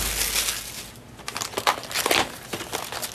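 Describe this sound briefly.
Foil trading-card pack wrappers crinkling and tearing as packs are ripped open one after another, in irregular bursts of rustling and ripping.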